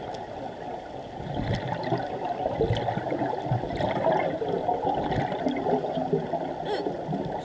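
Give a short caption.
Scuba regulator breathing heard underwater.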